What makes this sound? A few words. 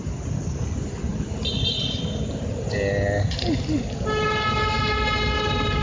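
vehicle horn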